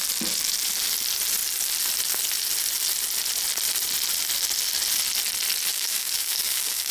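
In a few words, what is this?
frying pan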